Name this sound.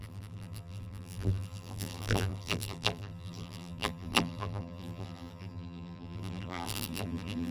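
hand tools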